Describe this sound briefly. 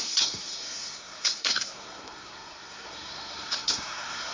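Footsteps crunching in snow.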